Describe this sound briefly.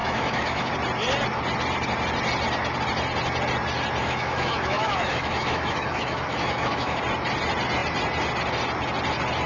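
A steady, loud motor rumble with a rushing noise over it and indistinct voices underneath.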